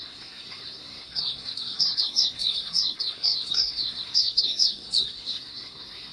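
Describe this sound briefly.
A group of white-eyes (pleci) chattering together.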